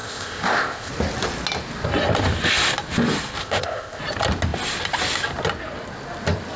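Plastic rice paddle scraping and tapping on the nonstick plates of an electric nurungji grill while spreading cooked rice into a thin layer: a run of irregular scrapes and taps that stops near the end.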